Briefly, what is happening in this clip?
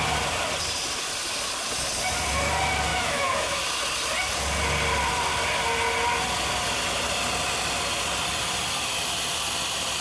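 Junkyard truck's 6.0-litre LS V8 firing up on a Holley Terminator X EFI and running loud and steady.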